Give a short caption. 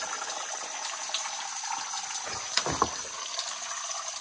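Water trickling and dripping steadily off a limestone ledge into a shallow creek pool.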